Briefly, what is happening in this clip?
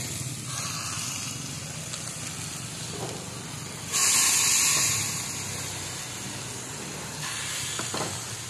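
Pork and marinated chicken wings sizzling on a hot tabletop grill pan.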